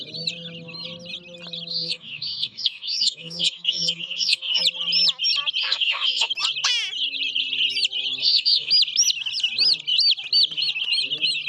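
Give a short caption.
A crowd of baby chickens peeping all at once: a dense, continuous high-pitched chirping with no let-up.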